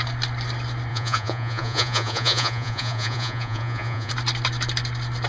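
Soapy hands being rubbed and wrung together, making irregular wet squishing and small smacking clicks that are busiest in the middle. A steady low hum runs underneath.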